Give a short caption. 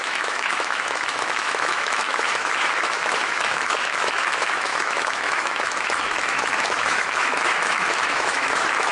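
Theatre audience applauding steadily.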